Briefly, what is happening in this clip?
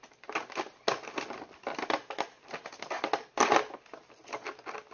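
Fingernails picking and peeling sealing tape off a thin clear plastic package. The plastic crinkles and crackles in irregular bursts.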